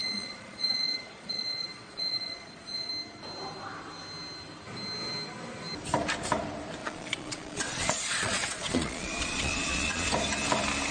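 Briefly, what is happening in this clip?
Rotary spout-pouch filling and capping machine running.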